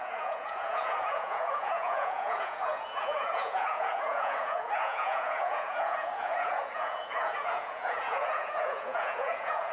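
A pack of boar-hunting dogs barking without pause, several dogs at once so the barks overlap.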